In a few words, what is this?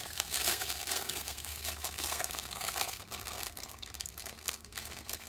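wrapper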